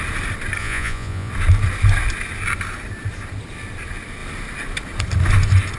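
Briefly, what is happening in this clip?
Skis sliding and scraping over snow on a downhill run, heard from a helmet-mounted camera, with low wind rumble and repeated thumps as the skis ride over bumps.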